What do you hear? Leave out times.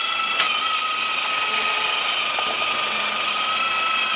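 Small electric motor of a home-made retrofit opener running steadily with a whine as it drives a manual window roller shutter.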